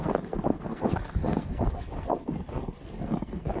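Footsteps hurrying over snow-covered lake ice, several steps a second, with wind on the microphone.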